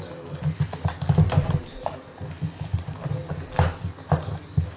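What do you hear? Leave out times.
Cellophane shrink-wrap crinkling and tearing as hands peel it off a cardboard trading-card box, with the box knocking and bumping on a wooden table.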